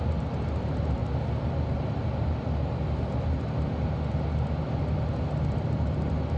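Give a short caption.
Steady drone of a Volvo 8500 articulated bus at motorway speed, heard from inside the passenger cabin: a low engine and driveline rumble with tyre and road noise, unchanging throughout.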